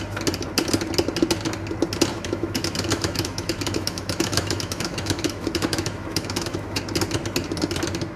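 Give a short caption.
Commercial planetary stand mixer running, its motor humming steadily while the beater clatters in the steel bowl mixing shortcrust pastry dough.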